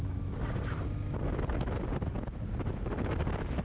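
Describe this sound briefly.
Steady wind rush on the microphone of a motorcycle at road speed, with the bike's engine and road noise underneath.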